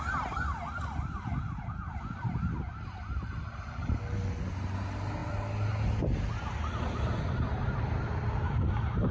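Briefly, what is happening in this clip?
Ambulance siren on an emergency run.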